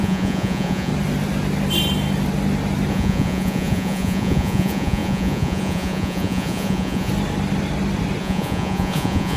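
Propane jet burner under a large cooking pot, burning with a steady low hum.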